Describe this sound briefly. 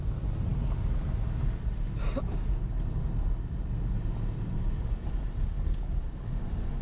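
Steady low rumble of a car driving on a rain-soaked road, heard from inside the cabin: engine and tyre noise with the hiss of wet pavement.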